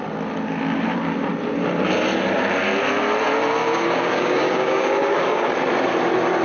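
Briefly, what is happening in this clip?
A pack of Pro Late Model stock cars racing on a paved oval, several V8 engines running hard together.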